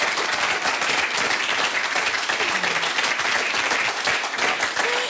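Studio audience applauding: many hands clapping steadily.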